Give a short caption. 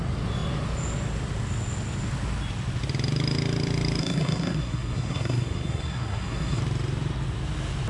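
Riding an automatic scooter in traffic: steady engine and road noise.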